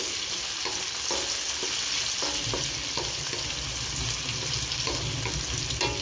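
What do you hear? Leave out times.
Vegetables frying in hot oil in a metal wok with a steady sizzle, stirred with a wooden spatula that scrapes and knocks against the pan.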